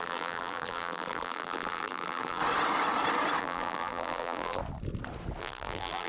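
Battery-powered electric ice auger drilling through soft lake ice, ripping through it easily, then cutting off suddenly about four and a half seconds in. A shorter burst of noise follows near the end.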